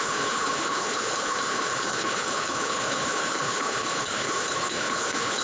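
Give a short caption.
Oxy-acetylene torch burning with a steady hiss, heating a lathe glue chuck to break the super-glue bond.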